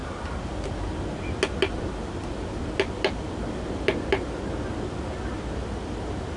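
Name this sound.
push button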